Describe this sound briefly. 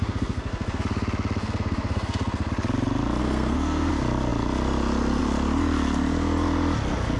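A motor vehicle's engine running continuously, its pitch rising and falling as the speed changes.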